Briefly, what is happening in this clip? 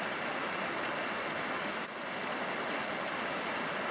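Whitewater rapids rushing loudly and steadily.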